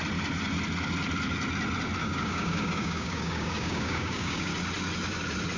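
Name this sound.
diesel locomotive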